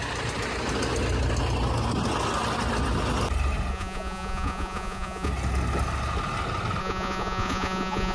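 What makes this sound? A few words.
tractor engine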